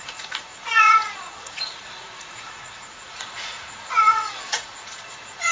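Domestic cat giving three short meows, the first two falling in pitch, while it gnaws on an anting-anting (Acalypha indica) root, a root that cats crave.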